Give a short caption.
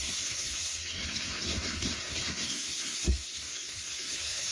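Kitchen tap running into a stainless steel sink as corn cob pieces are rinsed under the stream.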